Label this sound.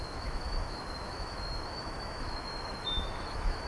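outdoor ambience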